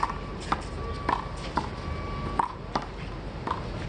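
Small rubber handball being slapped by hand and smacking off a concrete wall in a one-wall handball rally: a string of sharp smacks, about eight in four seconds.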